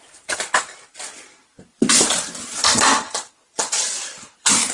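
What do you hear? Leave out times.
Two kittens wrestling in a fabric cat bed.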